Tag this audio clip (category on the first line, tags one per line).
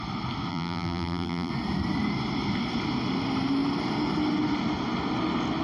Sound effects > Vehicles
vehicle
drive
tram